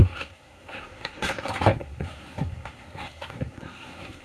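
Craft supplies being handled and packed into a cardboard box: one sharp knock just after the start, then scattered light clicks and rustling of plastic bags and card.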